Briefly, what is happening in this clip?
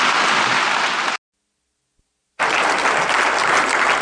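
Audience applauding.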